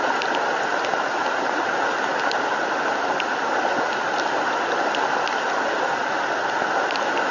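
Steady rushing of flowing water, with a few faint sharp ticks scattered through it.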